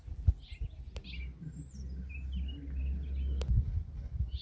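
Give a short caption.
Wind buffeting the microphone in uneven gusts.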